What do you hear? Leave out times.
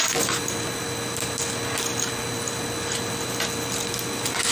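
Scattered light clicks and paper rustles from a folded cardstock card being handled and flexed.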